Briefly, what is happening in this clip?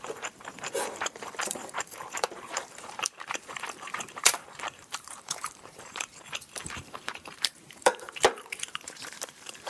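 Cooked king crab shell being cracked and pulled apart by hand, with chewing: a dense run of small crackles and clicks.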